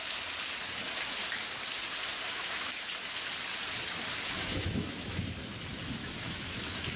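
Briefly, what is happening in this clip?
Steady rain falling throughout.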